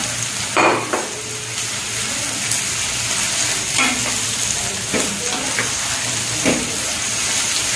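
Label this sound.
frying food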